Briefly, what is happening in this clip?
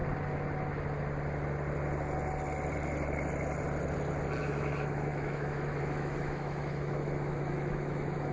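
Diesel truck engine running steadily at motorway cruising speed, a low drone that shifts slightly in pitch a few times, over road and wind noise.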